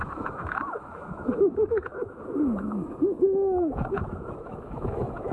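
Muffled rush and splashing of river water around a capsizing inflatable kayak, with the microphone wet or partly underwater, and scattered knocks of the boat and gear. A few short muffled cries rise and fall in the middle.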